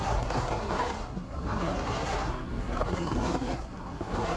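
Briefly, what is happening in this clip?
Wind rushing over the camera's microphone while skiing, mixed with the hiss of skis running through snow.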